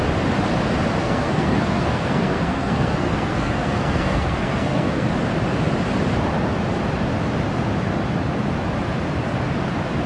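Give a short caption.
Steady rush of heavy ocean surf breaking.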